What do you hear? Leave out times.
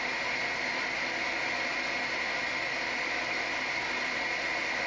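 1955 Schaublin SV-51 milling machine running at 180 rpm on power feed while a Wohlhaupter UPA3 boring head takes a 0.25 mm cut in a steel puck.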